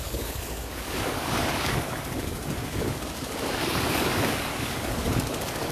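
Strong wind buffeting the microphone over choppy sea, with waves washing and slapping around moored boats; the wash swells up a couple of times.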